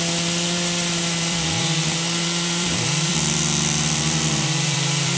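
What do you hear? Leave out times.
Gasoline chainsaw cutting a fallen tree trunk: the engine climbs to full throttle and holds there through long cuts, dropping back and revving up again several times between them. There is a quick burst of four throttle blips late on.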